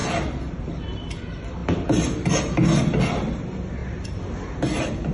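Chef's knife chopping and scraping on a plastic cutting board: irregular knocks in small clusters, with rasping scrapes of the blade across the board.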